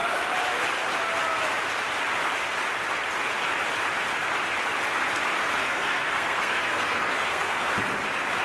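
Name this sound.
applause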